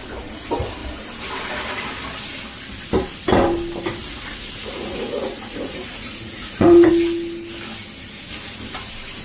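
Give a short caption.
Kitchen work.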